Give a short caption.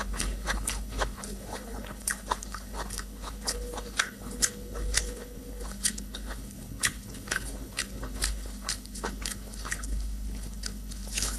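A person eating close to the microphone: crunching bites and wet chewing with many short clicks and smacks all the way through, over a steady low hum.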